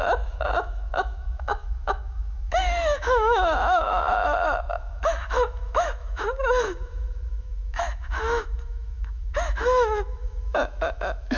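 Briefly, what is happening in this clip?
A woman weeping aloud: wailing cries broken up by gasping sobs.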